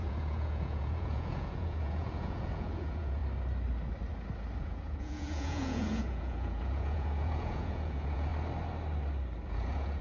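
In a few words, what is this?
wheel loader engine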